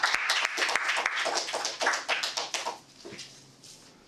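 A small audience clapping, dying away about three seconds in.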